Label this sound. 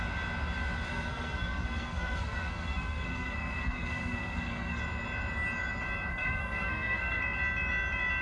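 train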